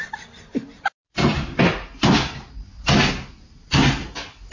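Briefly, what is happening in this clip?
A dog jumping up and down over and over on a wooden floor.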